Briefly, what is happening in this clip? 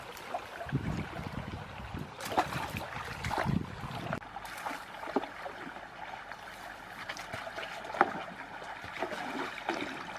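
Muddy water splashing and sloshing in irregular bursts as a wooden pole is jabbed and stirred through the water at a weedy bank.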